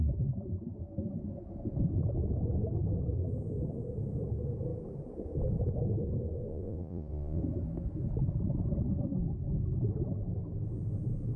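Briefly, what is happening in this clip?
Scuba diver breathing through a regulator, heard underwater: a short hiss on each inhale.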